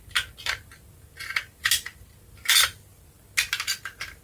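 Small plastic clicks and scrapes as the glass element is worked into a fire alarm call point's plastic front cover. The clicks come in a scattered handful, with the loudest about two and three seconds in, and a quick run of them near the end.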